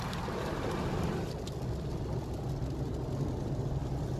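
Steady cabin noise of a car in a dust and rain storm: low engine and tyre rumble with a wash of wind, and a few faint ticks in the first couple of seconds.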